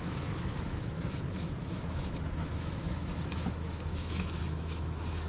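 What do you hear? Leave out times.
Wind buffeting the microphone in a steady low rumble.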